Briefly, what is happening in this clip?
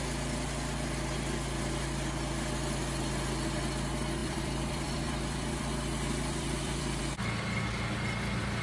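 Wood-Mizer LX25 portable band sawmill running steadily.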